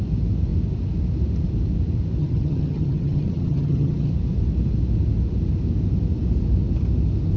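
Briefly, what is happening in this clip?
Airliner cabin noise on a night landing approach in strong wind: a steady low rumble of jet engines and rushing air heard from a passenger seat.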